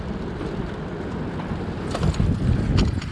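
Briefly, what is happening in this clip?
Wind buffeting the microphone of a camera riding on a moving bicycle, over the rumble of the bicycle's tyres on pavement, with a few light, sharp clicks.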